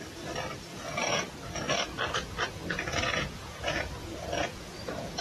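Palette knife scraping and dabbing thick oil paint onto a fibreboard panel: a series of faint, short scratchy strokes.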